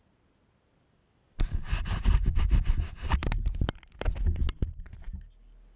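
Close handling noise: rustling, scraping and knocking right at the microphone. It starts abruptly about one and a half seconds in, after silence, and dies away near the end.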